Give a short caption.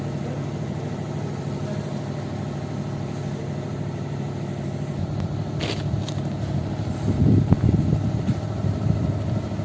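An engine idling steadily.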